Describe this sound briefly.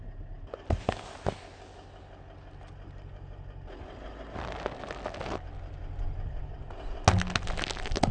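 A car tyre rolling over and crushing small brittle objects: several separate bursts of crackling and crunching.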